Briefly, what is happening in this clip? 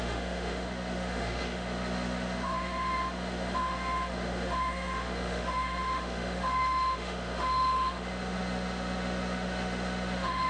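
Bobcat E35 mini excavator's diesel engine running under load as the machine tracks slowly forward.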